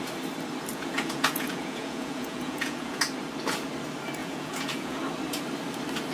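Small, irregular clicks and taps as fingers handle the internal parts and flex cables of an iPhone 14 Pro Max housing, about a dozen in all, over a steady low hum.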